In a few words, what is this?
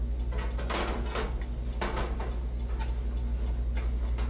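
handling noise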